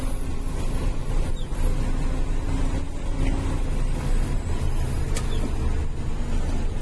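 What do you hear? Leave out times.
Truck engine running steadily as the truck drives along, a loud, deep drone heard from inside the cab.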